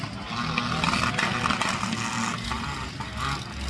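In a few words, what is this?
monster truck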